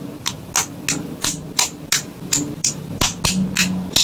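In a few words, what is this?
LEGO bricks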